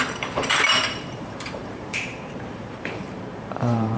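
Wind chime tubes clinking together as the chime is handled, with one louder jangle and brief ringing about a second in.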